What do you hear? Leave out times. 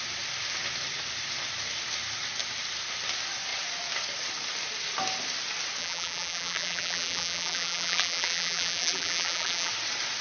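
Shredded cabbage and curry leaves frying in hot mustard oil in a kadai, a steady sizzle, as a wooden spatula stirs them with a few faint knocks.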